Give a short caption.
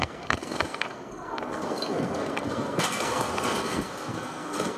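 Players moving fast on a hard floor: shuffling footsteps and rattling gear, with scattered sharp clicks and knocks.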